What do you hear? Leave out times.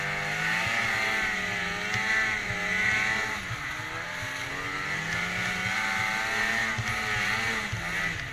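Snowmobile engine running under changing throttle, its pitch rising and falling.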